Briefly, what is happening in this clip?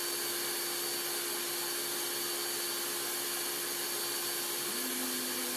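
Steady running of an electric motor: an even whooshing noise with a constant hum and a faint high whine, unchanging in pitch or level.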